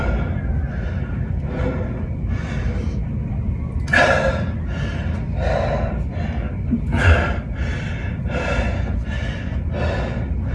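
A man breathing hard and fast while resting, out of breath after a set of burpees: a steady run of short breaths, a little over one a second, with two louder exhalations partway through.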